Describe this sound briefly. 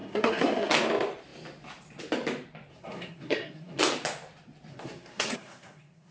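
Irregular sharp clicks and knocks of parts and tools being handled on an ATV's front end, over a faint steady low hum.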